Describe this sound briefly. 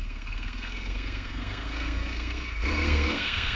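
Dirt bike engine running on a gravel trail, heard from the bike over low wind buffeting on the microphone.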